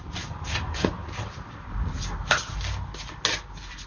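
An oracle card deck being shuffled by hand, overhand style: a faint, irregular run of soft card slaps and rustles, about two a second.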